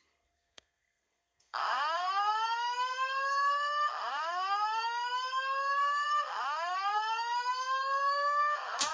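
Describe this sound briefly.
Simplex fire alarm speaker strobe sounding its evacuation tone.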